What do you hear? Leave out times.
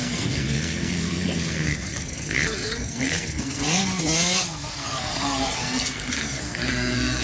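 Dirt bike engine revving on a motocross track, its pitch rising and falling again and again as the throttle is opened and closed through the turns.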